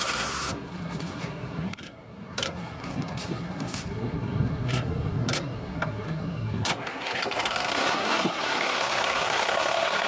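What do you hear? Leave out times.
2008 International 7500 truck's diesel engine, heard close up under the open hood.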